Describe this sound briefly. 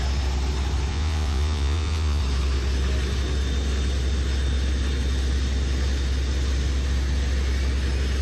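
Twin gas-turbine engines of a 6000 hp racing powerboat running at low power: a steady jet-like whine over a deep, constant rumble.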